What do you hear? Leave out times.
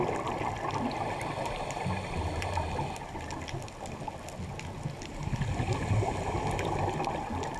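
Scuba diver breathing underwater through a regulator.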